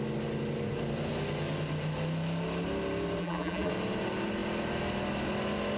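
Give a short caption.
Vintage stock car's engine heard from inside the cockpit at racing speed.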